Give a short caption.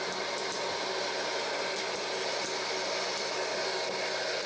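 Vintage Wear-Ever Popcorn Pumper hot air popper running: its fan and motor blow a steady rush of hot air with a low hum, while corn kernels pop sharply and irregularly.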